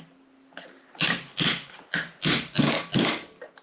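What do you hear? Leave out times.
Hammer tapping a seal driver to drive a rubber lip seal into the hub of a 1937 Ford rear brake drum.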